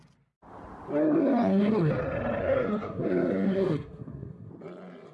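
A big cat roaring: two long, loud roars, the first about two seconds long, then a weaker trailing call that fades out near the end.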